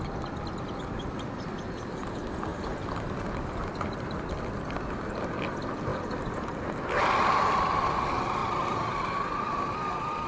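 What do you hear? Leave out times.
Radio-controlled scale crawler's electric motor and geared drivetrain whining at a steady pitch as it drives.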